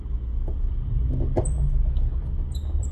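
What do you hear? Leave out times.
Precision Phillips screwdriver working tiny screws into a phone's frame.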